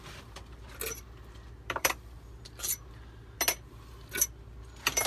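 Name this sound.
impact wrench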